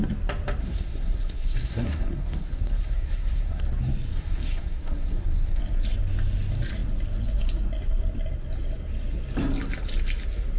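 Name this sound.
water tap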